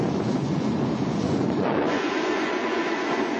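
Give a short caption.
The Sangritana's Stanga-TIBB electric railcar ALe 09 running at speed.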